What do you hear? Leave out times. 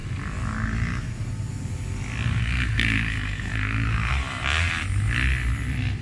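Motocross dirt bike engine revving up and dropping off repeatedly as it is ridden around a dirt track, over a steady low rumble.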